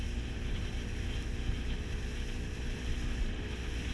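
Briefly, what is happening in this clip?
Small motorboat underway: its engine running at a steady cruising hum with a low rumble, mixed with wind buffeting the microphone and water rushing along the hull.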